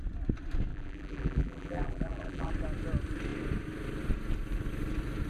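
A backhoe's diesel engine idling steadily, with faint voices over it.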